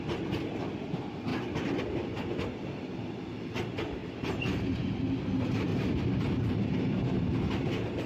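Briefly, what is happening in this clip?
Freight train of tank wagons rolling past close by, its wheels rumbling and clacking over the rail joints.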